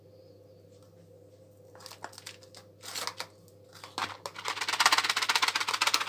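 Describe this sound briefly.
Handfuls of peat and washed river-sand potting mix scooped by hand and dropped into a small plastic box: gritty rustling of soil grains in several short spells.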